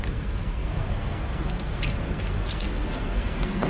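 Light clicks and crackles of a sealed plastic cup of drinking water being handled and opened, about five in all, with the sharpest one near the end, over a steady low background rumble.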